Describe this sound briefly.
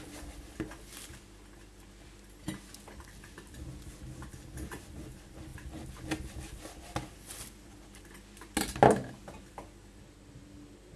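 Kitchen clatter: pots, pans and cutlery knocking and clinking in short bouts.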